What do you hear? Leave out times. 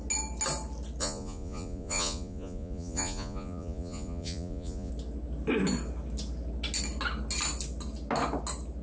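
Metal chopsticks and spoons clinking against ceramic bowls and a pot of ramyun in many short, sharp taps, with an occasional slurp of noodles.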